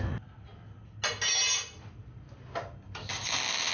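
MIG welder striking tack welds. A short burst of arc crackle comes about a second in, a brief blip near three seconds, then a longer steady arc crackle from just after three seconds.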